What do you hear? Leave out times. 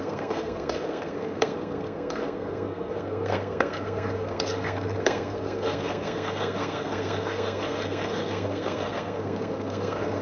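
Metal ladle stirring and scraping a wet, syrupy grated-radish halwa around an aluminium kadai. Irregular sharp clicks come where the ladle knocks against the pan.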